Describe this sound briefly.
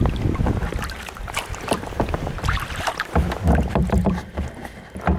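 Kayak being paddled: the blades dip and splash.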